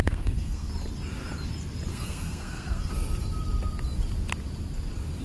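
Low, uneven outdoor rumble on the camera's microphone, with a few faint clicks and distant background sounds.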